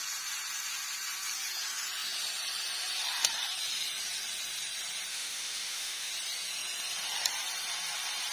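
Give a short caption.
Small LEGO electric motor running steadily, whirring as it drives the plastic gears of a LEGO Technic gearbox.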